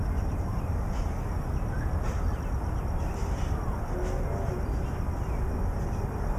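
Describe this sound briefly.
Backyard outdoor ambience: a steady low rumble, with faint high chirps now and then.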